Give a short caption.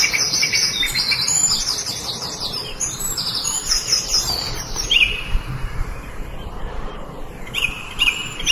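Songbirds singing, several overlapping, in phrases of short repeated chirps.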